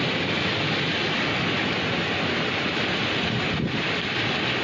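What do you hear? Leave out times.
Steady rain falling on a wooden balcony deck and glass railing panels.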